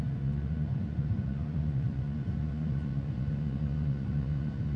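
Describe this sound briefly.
Cabin noise of a Boeing 737-800 climbing out after takeoff, heard from a seat over the wing: a steady, deep rumble of its CFM56-7B engines and rushing air, with faint steady whines above it.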